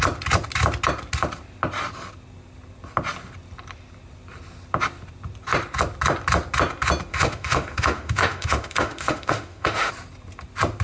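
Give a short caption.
Kitchen knife chopping a carrot into thin strips on a wooden cutting board.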